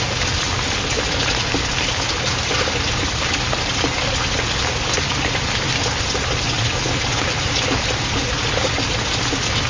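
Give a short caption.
Steady rain falling, an even hiss with scattered drip ticks, used as a continuous background bed.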